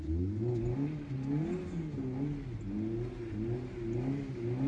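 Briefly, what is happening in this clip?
Toyota car engine heard from inside the cabin.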